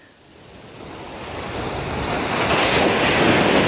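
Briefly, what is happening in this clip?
Surf breaking on a sandy beach: a steady wash of waves that dips briefly.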